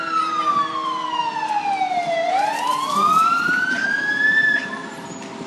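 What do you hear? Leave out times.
Fire engine siren wailing.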